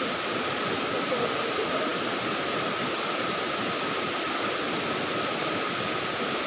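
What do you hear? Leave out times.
A curtain waterfall and shallow river rapids rushing, an even, unbroken noise that holds steady throughout.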